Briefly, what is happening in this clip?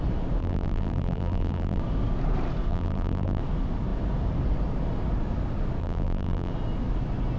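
Steady road and engine noise inside a moving vehicle's cabin, heavy at the low end.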